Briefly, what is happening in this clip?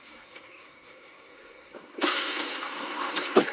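A single sharp knock.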